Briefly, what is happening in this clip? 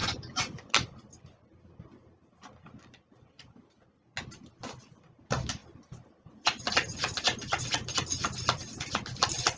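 A deck of oracle cards shuffled by hand.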